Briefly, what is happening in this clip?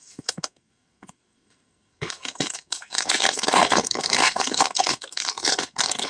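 A trading-card pack's foil wrapper being torn open and crinkled by hand. A few light rustles come first.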